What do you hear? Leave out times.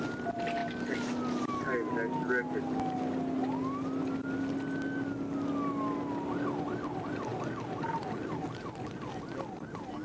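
Police cruiser's siren heard from inside the car at speed.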